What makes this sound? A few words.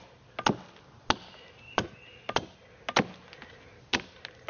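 hatchet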